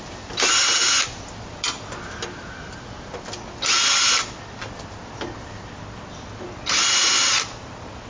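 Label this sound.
cordless drill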